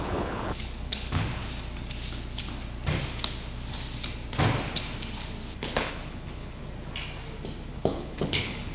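After about a second of steady background noise, cut woodblock pieces are handled and set down on a wooden board, giving irregular light taps, clicks and scrapes.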